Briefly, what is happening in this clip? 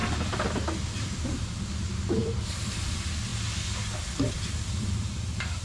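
Shredded boiled chicken sizzling in hot oil with sautéing onion and garlic in a steel wok on high heat, stirred with a metal spatula that now and then scrapes and taps the pan. A low steady hum runs underneath.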